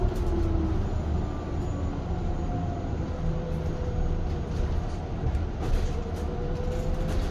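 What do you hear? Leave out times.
Cabin noise aboard a moving Yutong E12 battery-electric bus: the electric drive's whine rising and falling in pitch as the bus speeds up and slows, over a steady low road rumble. Scattered rattles and clicks.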